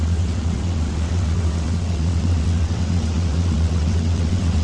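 A boat's engine running steadily, a deep even hum, over the rushing of the churning wake at the stern.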